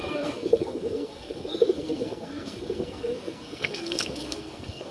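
Domestic pigeons cooing again and again. About four seconds in, water splashes and trickles as a pigeon held in the hand is dunked and washed in a bucket.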